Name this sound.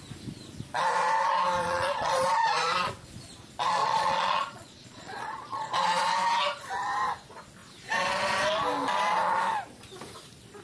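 goose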